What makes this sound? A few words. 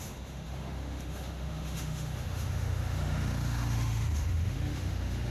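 road traffic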